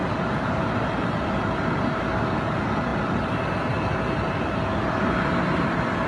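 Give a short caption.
Helicopter in flight, heard from inside the cabin: a steady engine and rotor drone with a constant faint whine over it.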